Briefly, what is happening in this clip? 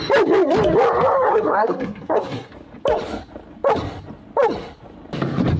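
German Shepherd left alone in the car, vocalizing: long, wavering cries.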